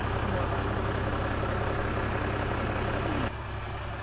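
A vehicle engine idling: a steady low rumble that drops slightly in level about three and a half seconds in.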